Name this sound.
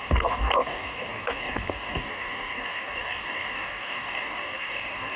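frying pan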